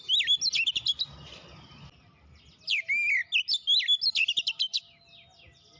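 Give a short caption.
Oriental magpie-robin (kacer) singing loudly.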